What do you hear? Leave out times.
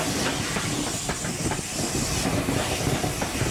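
Steam-hauled train on the move, with wheels clattering on the rails over a steady hiss of steam.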